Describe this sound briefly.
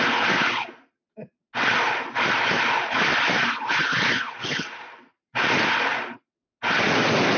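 Countertop blender puréeing tomatoes, its motor switched on and off in a run of short pulses and longer bursts.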